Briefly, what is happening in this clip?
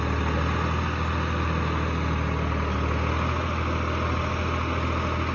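Tractor diesel engine running.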